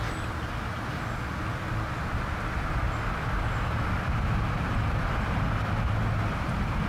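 Steady low rumble with an even hiss of outdoor background noise, swelling slightly in the middle.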